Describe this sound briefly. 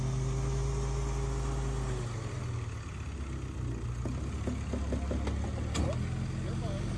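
A Willys MB's L134 four-cylinder engine crawls over rock in super-low gearing.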